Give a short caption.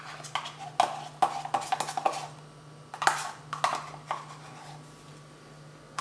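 Metal spoon scraping plain yogurt out of its pot and knocking against it, in three short bouts of scrapes and clicks.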